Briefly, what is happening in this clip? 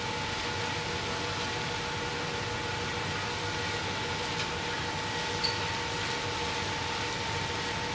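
Steady drone of a vessel's engine with the rush of water and air, carrying a constant whine in several pitches.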